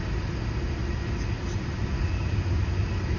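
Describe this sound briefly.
Steady low rumble inside the passenger cabin of an Airbus A380 on the runway with its engines running.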